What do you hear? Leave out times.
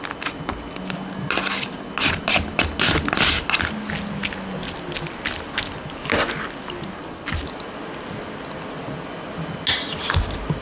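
A metal spoon clicks and scrapes against a plastic food container as cooked rice is scooped in and mixed with ketchup.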